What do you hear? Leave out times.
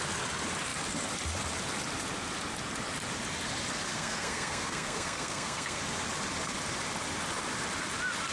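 Small waves breaking and sea water washing over a shallow, rocky shoreline.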